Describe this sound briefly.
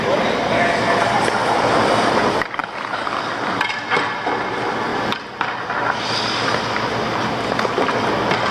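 Hockey skates scraping and carving on rink ice as players move around the net.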